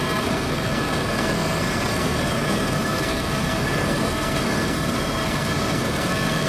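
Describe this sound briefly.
Helicopter in steady cruising flight, heard from on board: a constant rush of rotor and engine noise with several unchanging high whining tones over it.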